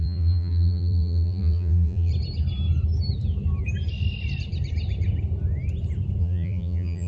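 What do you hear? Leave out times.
Canada geese honking.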